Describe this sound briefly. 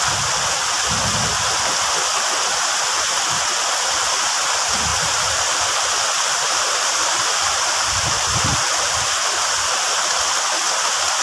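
Heavy rain pouring steadily onto the leaves of a large tree and banana plants.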